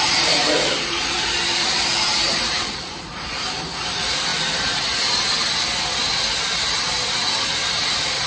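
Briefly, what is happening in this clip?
WPL D12 1:10 RC Suzuki Carry truck driving on a hard laminate floor: a steady whine from its brushed electric motor and drivetrain mixed with tyre noise, swelling and easing as it speeds up and slows.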